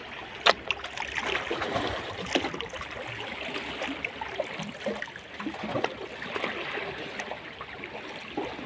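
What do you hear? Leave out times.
Small sea waves lapping and splashing against shoreline rocks, with water trickling and gurgling between the stones.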